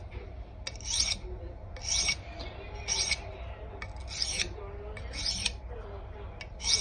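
Steel knife blade scraped across the smooth (fine) side of a dry two-sided sharpening stone, seven short rasping strokes about a second apart: the finishing stage of sharpening on the fine grit.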